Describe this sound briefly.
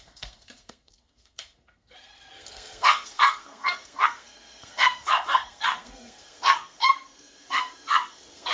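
A small dog barking over and over, often in quick pairs, at a cordless stick vacuum cleaner.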